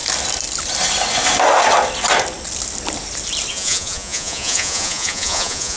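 Garden hose spraying water onto pigs, a steady hissing splash, with a brief louder rush about one and a half seconds in.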